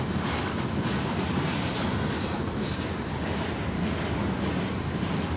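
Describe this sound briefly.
Freight cars of a manifest train rolling past: a steady, loud rumble of steel wheels on rail with continual clickety-clack of wheels over rail joints.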